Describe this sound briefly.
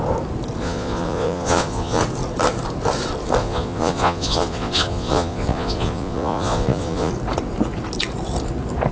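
Close-miked mouth sounds of eating Peyang instant yakisoba noodles.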